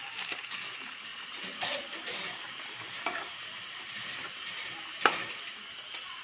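Wooden spatula stirring chicken curry in a nonstick pan: a few short knocks and scrapes against the pan, the loudest about four and a half seconds in, over the steady faint hiss of the simmering sauce.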